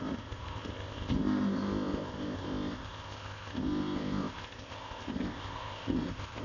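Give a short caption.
Dirt bike engine revving up and down over and over.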